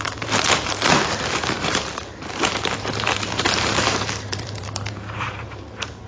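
Clear plastic wrapper crinkling as it is handled and pulled off a pack of notebooks by hand, loudest about half a second in, then thinning to a few light rustles and ticks near the end.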